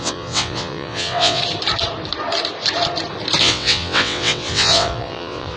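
Scissors snipping the paper wrapping band on a new scooter tyre, followed by paper strips rustling and tearing as they are pulled off the rubber: a run of irregular sharp snips and scratchy rustles.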